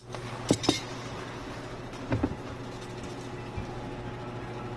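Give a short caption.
Hard candy canes clicking and tapping on a hard tabletop as they are shaped by hand and set down, about eight sharp taps spread through. Underneath runs the steady hum of an old electric desk fan blowing over the cooling candy.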